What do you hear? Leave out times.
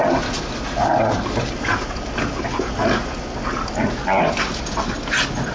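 Dogs play-fighting, barking in scattered short outbursts.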